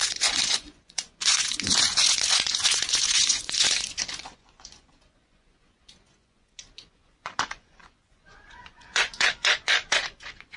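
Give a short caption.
Crinkly plastic-foil lollipop wrapper crackling and tearing as it is peeled off by hand.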